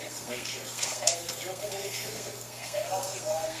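Dogs eating from stainless steel bowls: faint clinks against the metal and chewing, with a sharper click about a second in.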